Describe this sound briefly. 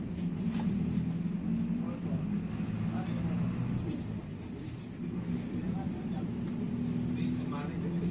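Bus engine running and road noise heard from inside the cabin while driving, a steady low hum. Two bursts of hissing cut in.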